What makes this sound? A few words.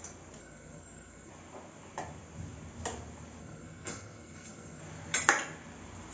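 utensils on pots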